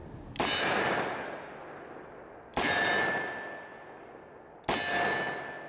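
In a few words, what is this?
revolver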